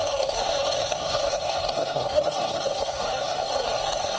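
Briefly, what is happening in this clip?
Motorized off-road skate drive unit running under way over a dirt trail, close to the microphone.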